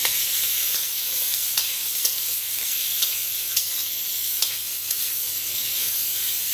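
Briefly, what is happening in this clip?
Diced pork belly and garlic sizzling in hot oil in a steel wok.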